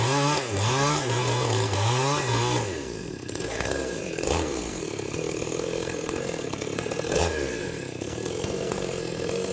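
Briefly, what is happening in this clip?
Small two-stroke chainsaw cutting into a fallen tree trunk. The engine's pitch rises and falls over and over as it revs and slows under load in the cut.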